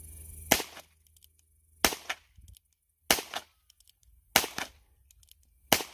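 Heritage Rough Rider .22 LR single-action revolver firing five shots, evenly spaced about one every 1.3 seconds.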